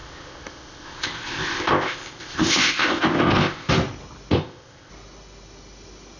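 A short flurry of rustling and clatter with a few sharp knocks, the loudest near the middle and one more a little later, lasting about three seconds.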